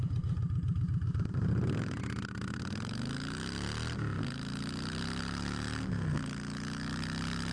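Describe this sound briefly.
Victory Jackpot's V-twin engine heard from the saddle while riding.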